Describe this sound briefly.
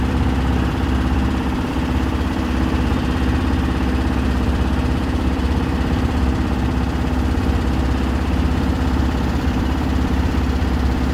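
Engine of a small motorized wooden river boat running steadily at cruising speed, a constant drone with water rushing along the hull.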